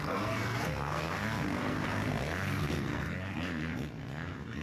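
Several motocross bikes' engines revving at the same time, their overlapping pitches rising and falling as the riders work the throttle.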